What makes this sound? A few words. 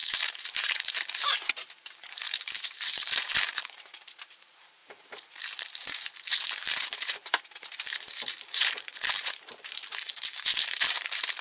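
card pack wrapper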